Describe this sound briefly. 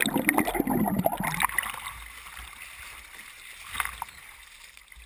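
Lake water sloshing and splashing around a windsurfer and the rig during a waterstart.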